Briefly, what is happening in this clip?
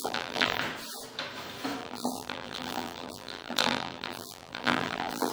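Sewer inspection camera's push cable being fed by hand down a drain line.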